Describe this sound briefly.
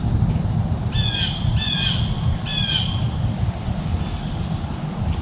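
A bird calling outdoors.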